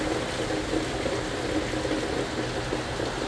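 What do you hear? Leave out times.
Heavy tropical-storm rain falling steadily, an even, unbroken hiss of water.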